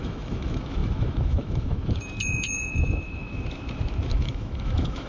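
Bicycle bell rung twice in quick succession about two and a half seconds in, the two dings ringing on for a second or so, over a steady rumble of wind on the microphone.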